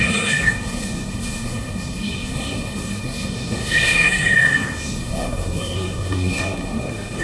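A puppy whining three times, each a short high-pitched whimper under a second long, the last one falling in pitch: the whine of a frightened puppy.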